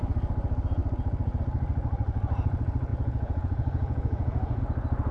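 Royal Enfield Himalayan 411's single-cylinder engine running steadily, a fast even train of low exhaust pulses.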